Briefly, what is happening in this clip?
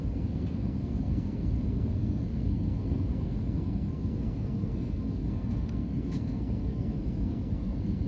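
Cabin noise inside an Airbus A321-231 airliner on approach: a steady deep rumble of airflow and its IAE V2500 turbofan engines.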